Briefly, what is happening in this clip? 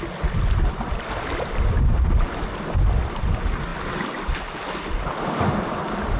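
Small sea waves lapping and washing around shallow rocks and seaweed, with gusty wind buffeting the microphone in uneven low rumbles.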